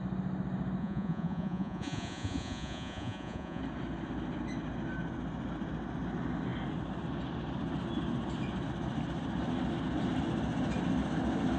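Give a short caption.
Two BNSF diesel freight locomotives running as they approach and pass, their engines a steady drone that grows louder as they draw near.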